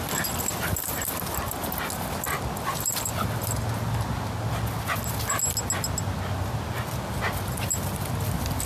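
Golden retriever giving a short, high whine near the start while fixed on a squirrel, followed by a scatter of sharp clicks.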